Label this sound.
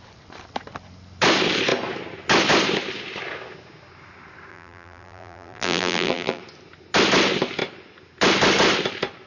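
gun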